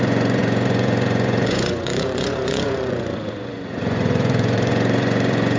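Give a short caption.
Hyundai petrol walk-behind lawnmower engine running, mostly at a steady speed.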